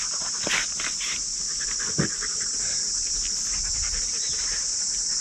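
Insect chorus: a steady, high-pitched buzz that carries on without a break, with light footsteps and rustles on dry ground now and then.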